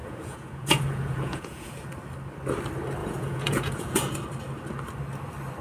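A long-handled digging tool dropped on the ground with a sharp knock about a second in, followed by a few lighter knocks, over a steady low hum.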